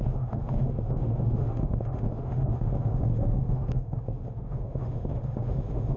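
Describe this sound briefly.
Wind buffeting the microphone over the rumble of a mountain bike rolling along a dirt singletrack, with frequent small rattles and ticks from the bike.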